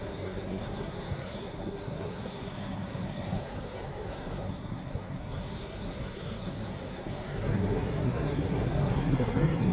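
Steady low rumble of engines on an open airfield, mixed with wind noise on the microphone, growing somewhat louder near the end.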